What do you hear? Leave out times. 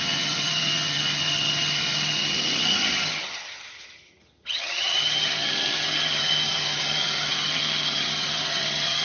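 Electric carving knife running as it saws through a seven-inch layered foam mattress, a steady high motor whine over a low hum.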